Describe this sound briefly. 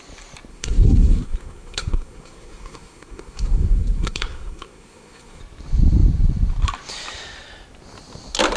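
Microphone handling noise while a wireless mic's battery is swapped.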